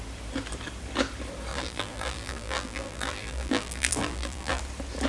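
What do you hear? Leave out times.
Close-miked chewing and biting of green papaya salad and crisp raw vegetable stems, with many short crisp crunches throughout.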